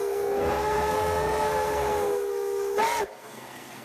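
Steam locomotive whistle blown once: a steady chord of several tones that cuts off with a short upward blip a little over three seconds in, followed by a softer hiss of escaping steam.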